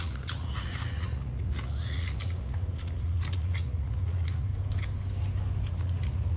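Crab shells being cracked and chewed, heard as scattered sharp clicks and crunches over a steady low hum.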